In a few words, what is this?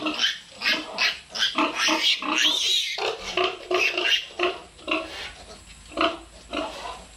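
piglet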